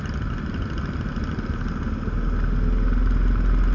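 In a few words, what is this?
motorcycles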